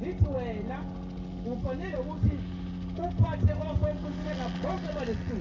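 A voice speaking faintly in a preaching cadence over a steady low hum, with a few short low thumps. At the very end a congregation answers with a loud "Amen".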